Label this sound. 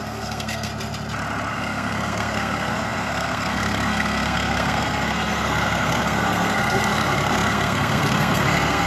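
tractor engine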